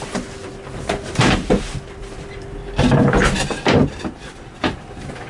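Wooden locker boards under a boat's berth being lifted out and set aside: a series of knocks and clunks of wood on wood, with a busy cluster of them in the middle.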